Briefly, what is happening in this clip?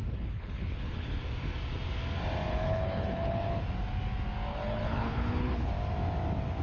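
KTM 1290 Super Adventure's V-twin engine running under load on a mountain climb, its note rising in pitch several times as it pulls and revs, over a steady low rumble.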